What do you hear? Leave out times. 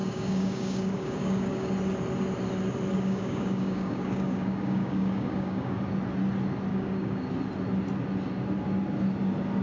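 Comeng electric multiple-unit train pulling away, a steady hum under a traction-motor whine that rises in pitch as it gathers speed, with a few sharp clicks.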